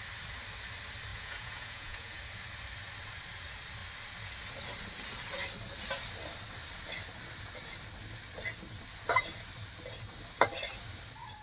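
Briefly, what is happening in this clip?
Small whole potatoes sizzling in hot oil in an iron karahi, with a metal spatula scraping and clicking against the pan as they are stirred.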